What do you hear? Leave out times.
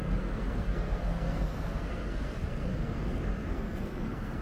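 City road traffic with heavy vehicles such as buses.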